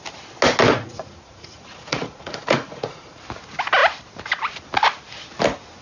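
A string of short, scratchy clicks and scrapes from plastic and acrylic stamping supplies being handled on a desk. A clear acrylic stamp block is picked up and moved. The loudest knock comes about half a second in.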